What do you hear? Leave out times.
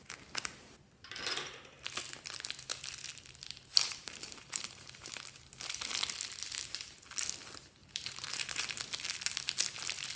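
Thin plastic bags and wrapping crinkling and being torn open by hand, in irregular bursts of crackling and rustling.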